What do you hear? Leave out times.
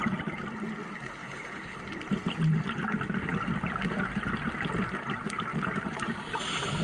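Underwater scuba-diving audio.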